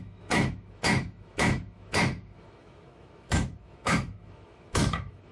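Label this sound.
hammer on anvil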